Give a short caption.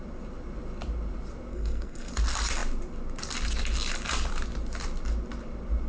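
A foil trading-card pack torn open by hand.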